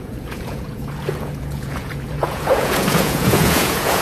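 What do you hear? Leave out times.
Water splashing in a swimming pool over a steady low hum.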